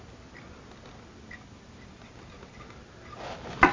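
Clamps being handled and fitted onto a guitar side-bending machine: a few faint small ticks, then a sharp click near the end.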